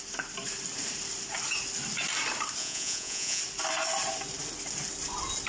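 Supermarket reverse vending machine for bottle deposits, running with a steady hum while bottles are fed into its opening, with scattered knocks and clatter. The loudest clatter comes about three and a half seconds in.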